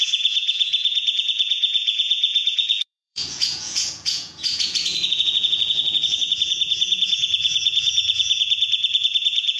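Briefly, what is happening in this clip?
Lovebird's long ngekek.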